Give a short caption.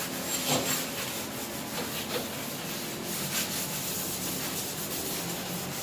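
A sponge scrubbing the soapy top of a stainless steel gas stovetop, with a few light knocks.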